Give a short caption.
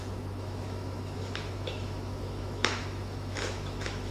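Close-miked eating: chewing with irregular wet mouth clicks and lip smacks, and fingers working rice on a plate.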